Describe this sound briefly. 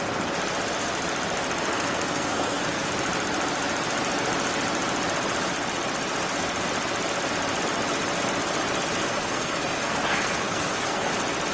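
HIGHTEX 7201 single-head, 12-needle commercial embroidery machine running steadily while stitching a design: a fast, even mechanical clatter of the needle strokes, with a faint steady hum underneath.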